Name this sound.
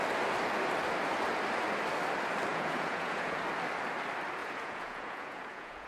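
applause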